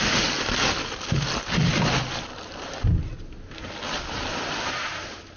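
Thin plastic bag crinkling and rustling as it is pulled up and off a 3D printer, with a dull thump about three seconds in.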